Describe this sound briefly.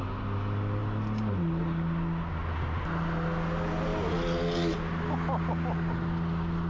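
Straight-piped BMW M4 F82's twin-turbo inline-six through a non-resonated AWE Track exhaust, driving: a loud drone that climbs in pitch a few times under acceleration and drops back sharply.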